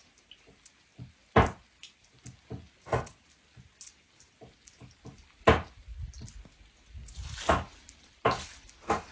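Footsteps on wet, muddy ground: an uneven series of soft thuds and clicks, a few heavier steps roughly a second or so apart with lighter ones between.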